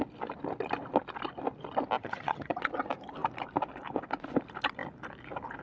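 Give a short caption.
Close-miked chewing of chewy smoked snail meat: a rapid, irregular run of wet smacks and clicks from the mouth and lips.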